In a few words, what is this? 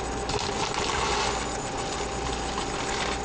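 plastic bag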